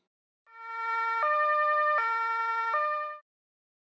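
Two-tone police siren alternating between a low and a high note, each held about three quarters of a second: low, high, low, high. It swells in just under a second in and cuts off sharply near the end.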